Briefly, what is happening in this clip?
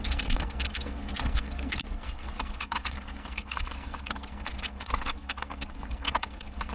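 Plastic keycaps being pried off a Keytronic foam-and-foil keyboard one after another: a long run of irregular clicks and clacks over a low steady hum.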